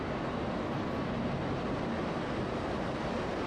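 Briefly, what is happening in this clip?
Airliner jet engines heard from the airport apron edge, a steady, even rushing noise with no clear whine and no rise or fall.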